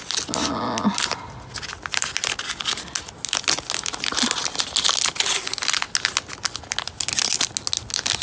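A Pokémon booster pack's foil wrapper being torn open and crinkled by hand, many quick irregular crackles and tears.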